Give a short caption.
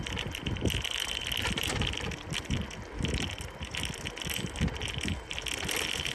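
Wind buffeting the microphone in uneven gusts while riding a bicycle, with the tyres rumbling over cracked, patched asphalt.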